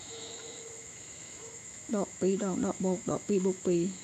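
A man's voice speaking a few short syllables in the second half, over a steady faint high-pitched whine in the background.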